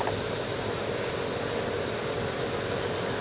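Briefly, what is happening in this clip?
Steady high-pitched trilling of insects.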